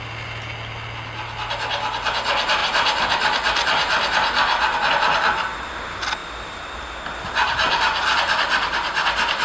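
Hand file scraping at the edge of a wooden door in two spells of quick strokes, the first starting about one and a half seconds in and the second about seven and a half seconds in.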